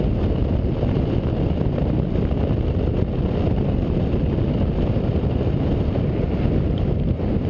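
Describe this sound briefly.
Steady rush of wind on the camera microphone mixed with the drone of a KTM 990's V-twin engine at a constant cruising speed.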